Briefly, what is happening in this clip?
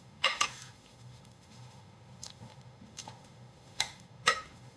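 A metal spoon stirring and mashing baked feta and soft roasted cherry tomatoes in a ceramic baking dish. Several sharp clinks of the spoon against the dish are spread through the stirring.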